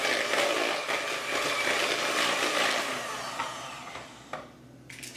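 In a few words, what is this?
hand mixer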